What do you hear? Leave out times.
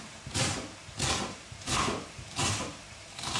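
Kitchen knife chopping onion on a wooden chopping board. A few scattered knocks come first, as the onion is peeled and cut.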